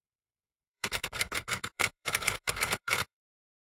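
A rapid, uneven run of about a dozen sharp clicks over roughly two seconds, starting about a second in.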